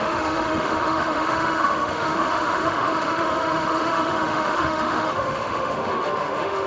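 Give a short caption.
Sur-Ron X electric dirt bike riding along, its electric motor whining in several held tones that shift and slowly rise and fall in pitch as the speed changes, over steady road and wind noise.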